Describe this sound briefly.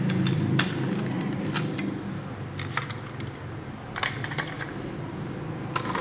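Plastic toy trucks handled and set down on a tabletop.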